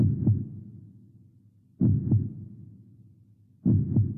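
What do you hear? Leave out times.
Slow, heavy double thumps in a heartbeat rhythm.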